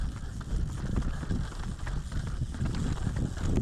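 Mountain bike riding fast down a rough dirt singletrack: a steady low rumble from the tyres and rushing air, with a constant scatter of small clicks and rattles from the bike bouncing over dirt, stones and roots.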